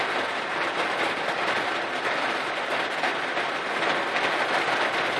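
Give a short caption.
Downpour of heavy rain beating on a car's roof and glass, heard from inside the cabin as a steady, even hiss.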